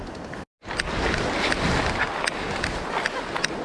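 Wind rushing over the microphone with surf washing along the shore, a steady noise with a few faint ticks. It drops out briefly to silence under a second in, then comes back.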